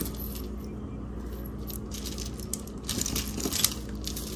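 Costume jewelry being handled: small metal pieces lightly clinking and rustling, busier about three seconds in, with one sharp click shortly before the end, over a faint steady hum.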